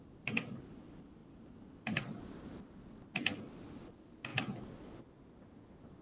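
Four separate clicks of a computer's keys or buttons being pressed, each a quick double tick, about a second and a half apart, then stopping.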